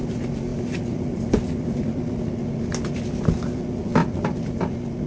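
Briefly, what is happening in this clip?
Gloved hands shaping balls of cookie dough and setting them on a parchment-lined baking tray: a few light taps and rustles over a steady low hum.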